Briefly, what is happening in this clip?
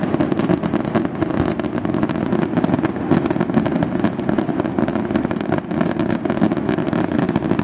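Fireworks display: a dense, unbroken barrage of aerial shell bursts and crackling, the bangs coming too fast to count and the level never dropping.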